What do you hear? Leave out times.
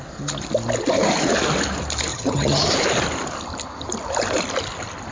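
Double-bladed paddle dipping and pulling through the water beside a canoe.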